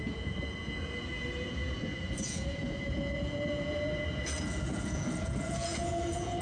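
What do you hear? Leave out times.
Class 387/2 electric multiple unit passing at close range: a dense rumble of wheels on rails with a motor whine that rises steadily in pitch as the train gathers speed. Steady high-pitched tones sit over it throughout.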